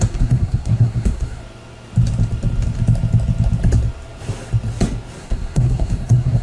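Computer keyboard typing in quick runs of keystrokes, broken by short pauses.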